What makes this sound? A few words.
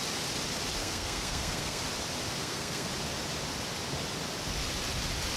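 hiss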